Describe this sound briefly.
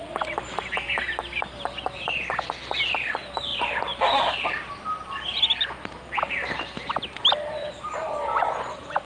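Ducklings peeping: many short, falling chirps, at times several at once.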